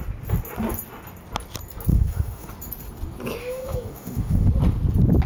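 Yellow Labrador retriever whining twice, short rising-and-falling whines about halfway through and near the end, over low rumbling noise.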